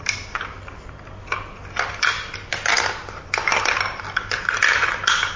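Wooden spindles clattering as they are lifted out of a wooden spindle box and dropped into a plastic basket: a run of irregular wooden clicks and knocks, busiest in the second half.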